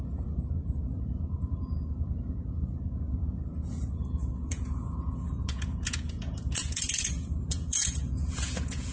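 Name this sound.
ratchet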